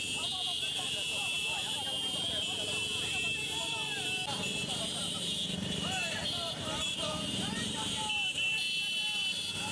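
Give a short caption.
A large crowd on motorcycles: many engines running and many voices shouting and calling over them, with a steady shrill tone above.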